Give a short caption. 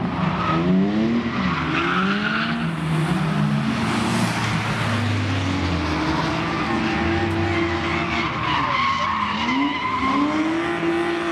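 Drift cars sliding sideways through a corner, their engines revving hard up and down again and again while the rear tyres squeal and skid, smoking.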